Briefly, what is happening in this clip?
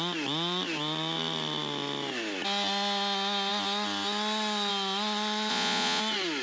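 Holzfforma G372XP Pro two-stroke chainsaw cutting a log, its engine pitch dipping repeatedly as the chain bites under load and climbing back to full revs between strokes.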